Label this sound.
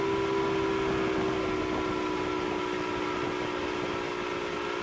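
motorboat engine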